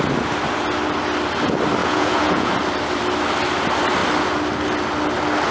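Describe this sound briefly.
Fishing vessel's engine running with a steady low hum, under a constant rush of wind on the microphone and sea water moving past the hull.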